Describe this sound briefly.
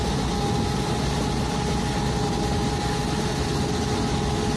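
Truxor amphibious tool carrier's engine running steadily, with a steady whine over it, as the machine's tracks churn through shallow river water.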